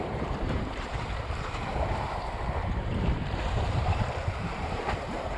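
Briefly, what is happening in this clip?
Wind buffeting the microphone over the steady wash of sea waves against a rock jetty.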